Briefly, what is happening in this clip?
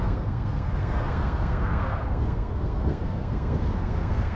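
Car driving on a winding mountain highway: steady low road rumble and wind rush.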